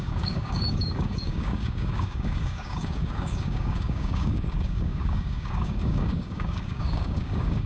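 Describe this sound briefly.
A gillnet being hauled aboard a fishing boat by hand: many small irregular knocks and rattles from the net and its gear over a steady low boat-engine rumble.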